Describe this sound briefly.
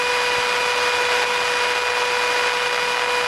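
Cessna 150's Continental O-200 four-cylinder engine and propeller running at a steady cruise setting, heard inside the cabin as an even drone with a steady whine on top.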